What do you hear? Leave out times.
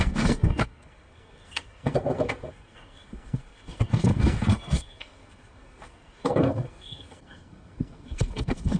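Cardboard box and packing being handled while a large boxed ride-on ATV is unpacked.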